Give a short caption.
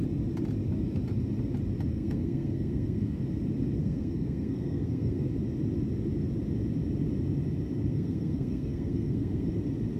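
Jet airliner cabin noise during the climb after takeoff: a steady deep rumble of the engines and airflow, with a faint high whine held steady above it.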